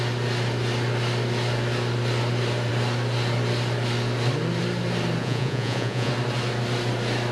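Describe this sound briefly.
Coffee roaster running with a batch of beans inside: a loud, steady machine hum from its motor and fan.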